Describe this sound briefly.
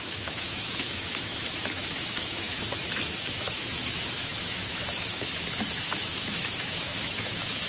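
Steady rain falling on leafy foliage: an even hiss with scattered louder drops.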